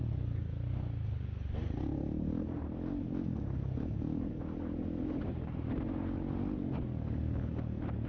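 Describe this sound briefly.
Dirt bike engine running under way on a rough trail, its pitch rising and falling over and over as the throttle is opened and rolled off.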